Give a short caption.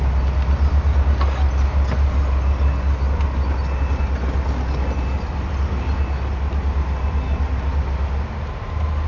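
Bulldozer diesel engine running steadily, a deep pulsing rumble throughout.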